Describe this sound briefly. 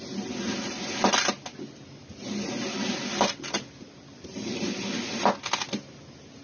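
A thin flat blade slicing down through a block of kinetic sand again and again.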